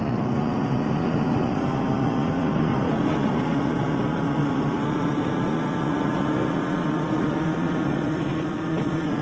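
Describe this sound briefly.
Motorcycle engine running steadily at road speed over a haze of rushing noise, its pitch climbing slowly as it speeds up.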